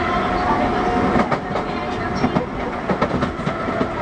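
Osaka Metro 21 series subway train running with a steady whine, its wheels clicking over rail joints and points from about one and a half seconds in, as it pulls into its terminal station.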